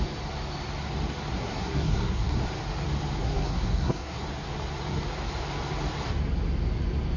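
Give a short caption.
Semi truck's diesel engine running with road noise, heard from inside the cab.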